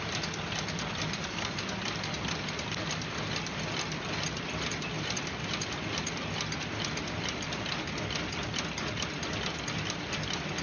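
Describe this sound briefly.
Automatic screw thread-rolling machine running steadily: a loud, dense, fast clatter of metal on metal over a low steady hum, with screw blanks rattling in the feed hopper.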